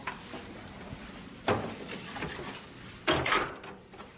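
Hotel room door and its lever handle: a sharp clunk nearly two seconds in, then a louder quick run of latch clicks and knocks about three and a half seconds in as the door is pulled shut.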